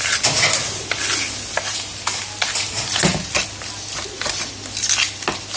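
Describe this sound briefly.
Chopsticks stirring and tossing diced aloe vera with sugar in a bowl: irregular light clicks and taps of the chopsticks against the bowl.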